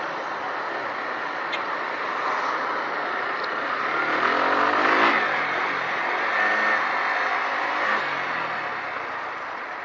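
Riding a Suzuki Gixxer 155 motorcycle, heard from the action camera: a steady rush of wind and road noise, with the single-cylinder engine's note rising and then falling about halfway through.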